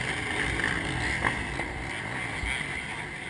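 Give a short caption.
A pack of motocross bikes revving and accelerating away from the race start.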